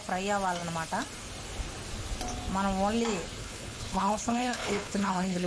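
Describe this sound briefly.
Food frying in hot oil in a pan.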